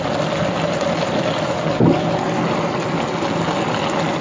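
Pasta in tomato sauce simmering in a frying pan on a hotplate: a faint, steady bubbling hiss, with a single sharp knock about two seconds in.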